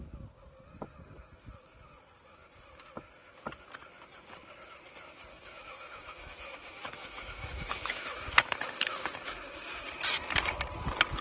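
RC4WD Trail Finder 2 scale crawler truck driving over loose slate: its motor and gearbox make a steady high whine while the tyres knock and clatter slate pieces. It grows louder as it comes close, with sharp slate clicks loudest in the last few seconds.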